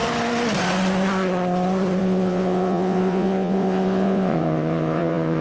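Škoda Fabia rally car's turbocharged four-cylinder engine running hard at high, steady revs. Its pitch steps down twice, about half a second in and about four and a half seconds in.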